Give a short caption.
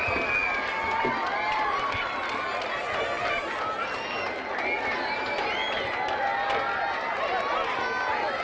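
A large crowd cheering and shouting, many voices overlapping in a steady din, with scattered whoops rising and falling in pitch.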